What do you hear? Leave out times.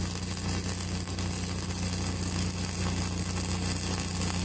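Flux-core arc welding with 5/64-inch NR-233 self-shielded wire on a steel column splice: a steady crackling, sputtering arc.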